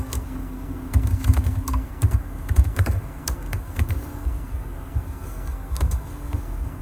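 Typing on a computer keyboard: irregular runs of key clicks, densest through the first half, then a few scattered key presses. A faint steady hum sits underneath early on.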